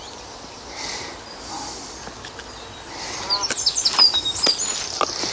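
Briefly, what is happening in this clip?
Handling of a plastic fly box as fingers pick through the flies.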